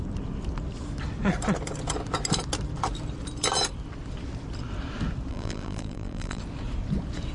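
Steady low hum of the boat's idling engine, with scattered short clicks and rattles, mostly between about one and three and a half seconds in, as a live spiny lobster is handled in gloved hands.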